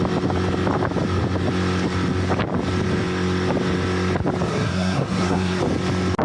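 Small boat's motor running at a steady speed while under way, with wind buffeting the microphone; the motor sound stops abruptly near the end.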